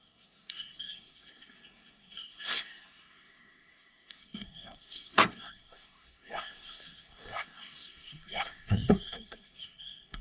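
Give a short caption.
Birds chirping repeatedly in short calls.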